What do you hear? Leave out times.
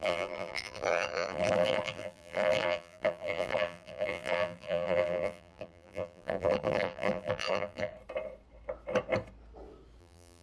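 Fingers rubbing and scraping ground biscuit crumbs off a meat grinder's metal cutting plate and a steel dish.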